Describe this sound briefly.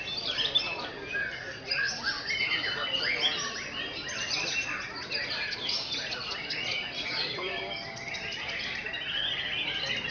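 Several caged white-rumped shamas singing at once, a dense, unbroken jumble of rapid, varied whistled phrases and trills with no pause.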